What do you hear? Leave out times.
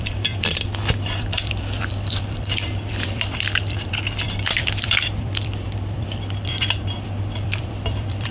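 A brushed-nickel metal switch wall plate and its small metal screws being handled: scattered light clicks and taps as the screws are worked out of the plate and set down.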